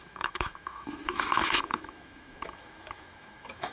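A few light clicks and knocks of handling, mostly in the first two seconds, then only faint ticks. No machine motor is running.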